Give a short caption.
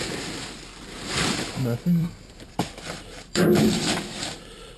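Trash being rummaged through in a dumpster: plastic bags rustle and cardboard boxes scrape as they are shifted with a reach pole, in uneven stretches broken by a few sharp knocks.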